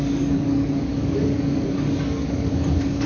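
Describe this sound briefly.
Steady machine hum in a working bakery, holding one fixed pitch throughout, with a few sharp knocks and clatter from tools and trays.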